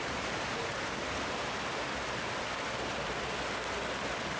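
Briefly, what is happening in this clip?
Swollen river in flood, fast water flowing with a steady, even rush.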